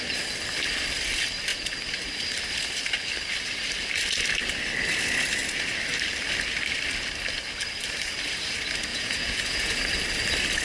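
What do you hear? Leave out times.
Mountain bike ridden along a dirt trail: steady rolling and rattling of tyres and bike.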